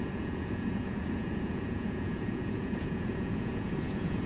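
Caterpillar hydraulic excavator's diesel engine running with a steady rumble as it works, growing louder near the end.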